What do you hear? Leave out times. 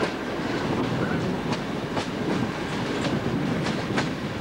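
Passenger train running along the line, heard from inside a coach: a steady rumble of the wheels with irregular clickety-clack over the rail joints.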